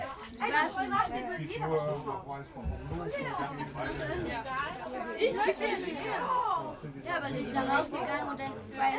neoscenes: kids on train to Kiel